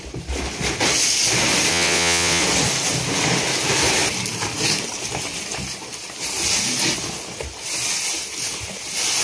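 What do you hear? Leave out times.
Hot cooking pan sizzling.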